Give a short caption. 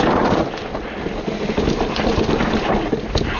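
Mountain bike riding down a rough trail: wind rushing over the microphone, tyres rolling over dirt and rock, and the bike rattling and knocking over bumps.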